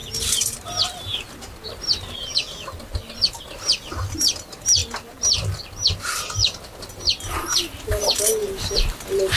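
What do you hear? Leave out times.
Birds chirping outdoors.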